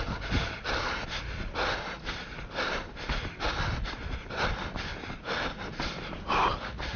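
A runner's heavy panting, a breath about every half second, over a steady low rumble.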